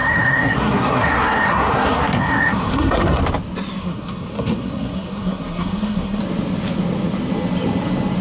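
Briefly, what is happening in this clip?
Interior of an electric tram.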